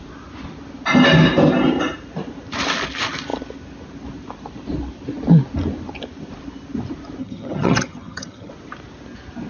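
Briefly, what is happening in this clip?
Close-up chewing and biting of pizza in scattered short bursts of mouth noise.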